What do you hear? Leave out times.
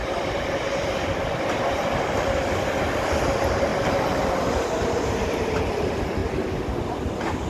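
EP20 electric locomotive and its passenger coaches rolling slowly into the station on arrival: a steady rumble of wheels on rails.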